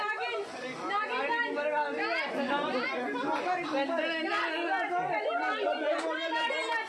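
A group of voices, children's among them, talking and calling out over one another in continuous chatter, as players shout guesses during a game of dumb charades.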